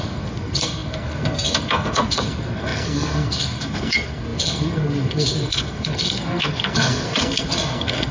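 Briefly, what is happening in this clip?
Scattered metallic clicks and clinks of a steel drum brake shoe and its parking-brake lever being handled as the handbrake cable end is hooked onto the lever, with a few sharper clicks.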